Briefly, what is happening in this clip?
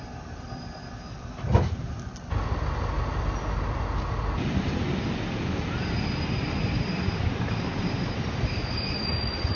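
Passenger trains slowing under braking, in several separate recordings cut together.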